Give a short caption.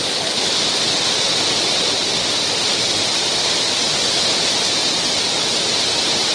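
The Rhine Falls: a large waterfall's steady, unbroken rush of falling water, heard close to the falls.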